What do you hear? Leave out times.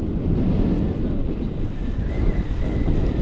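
Airflow of paraglider flight buffeting the camera's microphone: a loud, rumbling wind noise that swells and eases in gusts.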